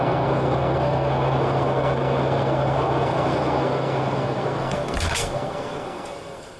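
A train passing: a rumble with a steady low hum swells up, a short burst of sharp metallic clanks comes about four and a half seconds in, then the sound fades away.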